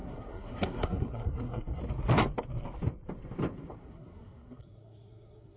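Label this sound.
car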